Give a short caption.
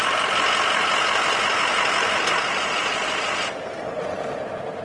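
A vehicle's engine idling steadily.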